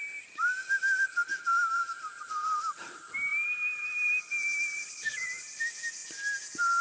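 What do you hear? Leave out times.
A whistled tune: a single whistle line stepping between held notes and short phrases, with a slight wavering vibrato, over a steady high hiss.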